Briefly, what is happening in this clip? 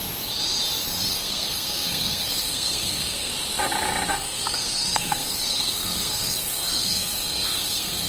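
Robust cicadas (minmin-zemi) singing in chorus from the trees: a dense, high-pitched pulsing drone that carries on without a break.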